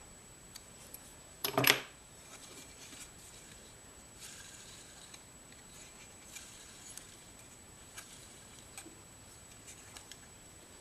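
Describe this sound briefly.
Handmade wooden model rotary air engine handled and spun by hand on its shaft.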